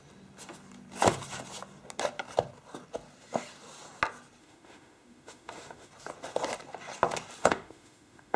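Hands handling phone packaging: the lid slides off the box and the handset is lifted out of its tray, giving scattered taps, clicks and rubbing. It falls quiet after about eight seconds.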